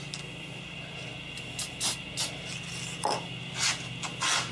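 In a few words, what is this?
spray paint can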